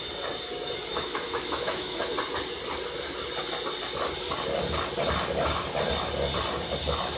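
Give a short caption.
Electric hand mixer running steadily in a bowl, its beaters rattling as they break up cream cheese in beaten eggs.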